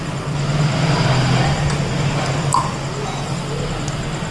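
A metal spoon spreads thick sauce over a semolina pizza base in a non-stick frying pan: soft scraping and smearing, with a sharp tap of the spoon about two and a half seconds in and a lighter one near the end. A steady low hum runs underneath.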